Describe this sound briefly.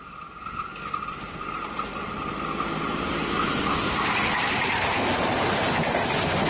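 XPT diesel express passenger train approaching and passing at speed.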